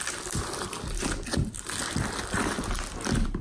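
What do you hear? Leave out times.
Foam-bead clay and glossy slime being pressed, folded and stretched by hand in a glass dish: irregular crunching and crackling of the foam beads with squishing slime, and a few louder sharp pops.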